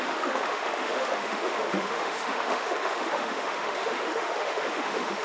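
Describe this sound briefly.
Steady rush of flowing river water, with a few faint clicks.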